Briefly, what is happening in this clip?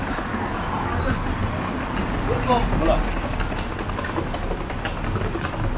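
City street ambience: a steady wash of traffic noise with indistinct voices of passers-by talking.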